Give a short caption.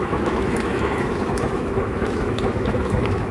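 A railway train running, a steady rumble with faint scattered clicks.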